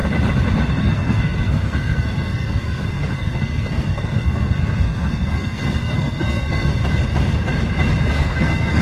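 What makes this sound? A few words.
freight train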